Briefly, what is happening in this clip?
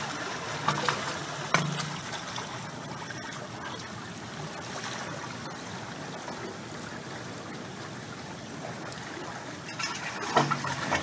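Wave Organ pipe sounding as bay waves surge in and out of it.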